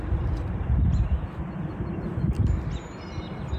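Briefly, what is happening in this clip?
Small songbirds chirping in short, high calls.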